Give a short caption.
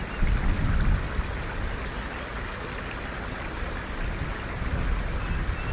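Fantasy forest ambience.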